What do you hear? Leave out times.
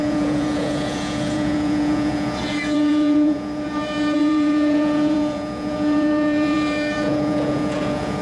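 Two spindles of a two-head CNC router running with a steady high whine while their bits cut into a board.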